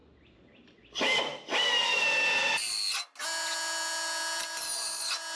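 Power drill boring holes through the sheet metal of a car's wheelhouse for spot welds. It runs twice: a short burst about a second in, then a longer steady run from about the middle on.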